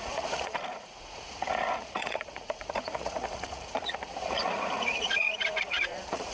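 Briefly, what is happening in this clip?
Wind buffeting the microphone and water rushing past the hull of a sailboat under way, a steady rushing noise.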